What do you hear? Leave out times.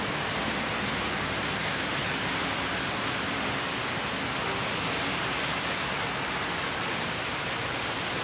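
Heavy rain pouring down steadily, a dense even hiss.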